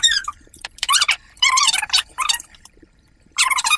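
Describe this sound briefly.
A quick, irregular series of short high-pitched squeaks, about eight in all, with brief silences between them.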